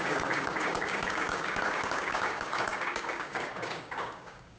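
Audience applauding, with one clapper close by at a steady three to four claps a second; the applause dies away about four seconds in.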